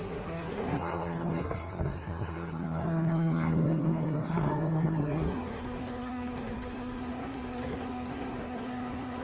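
Piper Archer single-engine propeller plane climbing out after takeoff. About half a second in, its engine-and-propeller drone is heard from the ground, growing louder as it passes overhead. From about halfway on, the engine runs as a steady drone at climb power, heard inside the cabin.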